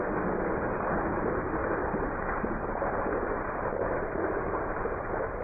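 Water from cut plastic bottles spilling off a tabletop and splashing onto grass, with a few faint knocks.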